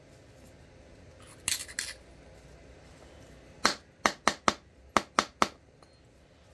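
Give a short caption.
Flint being knapped with antler tools.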